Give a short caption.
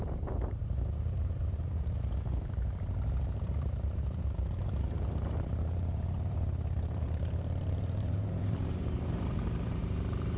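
Harley-Davidson Limited's V-twin engine running at low speed, its pitch rising and falling with the throttle, picked up by a camera mounted on the bike's luggage rack.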